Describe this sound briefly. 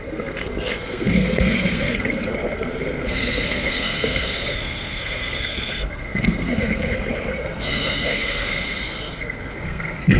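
Scuba diver breathing through a regulator underwater.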